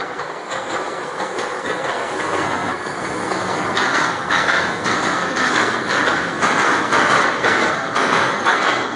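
Class 170 diesel multiple unit passing over a steel swing bridge, growing steadily louder as it approaches and goes by. From about three and a half seconds in, a regular clatter of wheels over rail joints, about one and a half beats a second.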